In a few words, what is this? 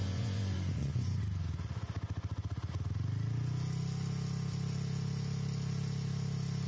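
motorcycle exhaust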